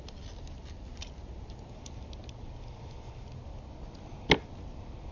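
Steady low wind rumble on the microphone over open water, with a few faint ticks and one sharp click or knock a little before the end.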